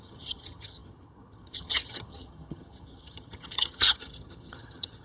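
Paper wrapper of a $20 roll of Australian $1 coins being torn open by hand: short crackling tears and crinkles, a few seconds apart, the sharpest about four seconds in.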